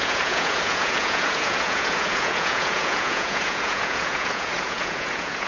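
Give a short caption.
Theatre audience applauding.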